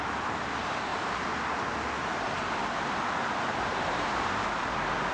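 Steady rushing noise with no distinct events, as heard from inside a vehicle.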